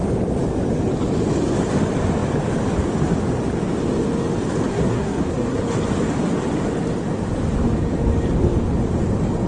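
Steady wind buffeting the microphone over surf washing against the rocks, a dense even rush with a strong low rumble.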